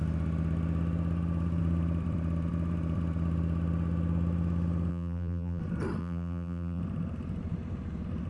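Yamaha XVS1300 V-Star's V-twin engine running steadily at cruising speed, heard from the rider's seat, then easing off about five seconds in as the bike goes into a bend.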